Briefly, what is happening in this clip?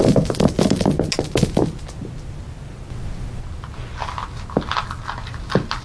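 Shower of coins, mostly pennies, dropped onto a shag carpet.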